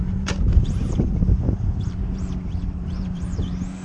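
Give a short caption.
Traxxas Stampede 2WD RC truck's brushless motor whining in short revs, the pitch rising and falling again and again.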